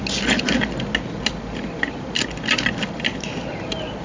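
Irregular light clicks and taps of a die-cast toy car's metal and plastic knocking against a toy truck's fold-out carrier as it is handled and fitted in place.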